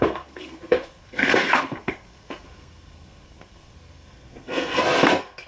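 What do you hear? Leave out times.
Makeup items being rummaged through in a vanity drawer: plastic cases and compacts knocking and clacking together in a few separate knocks and short clatters.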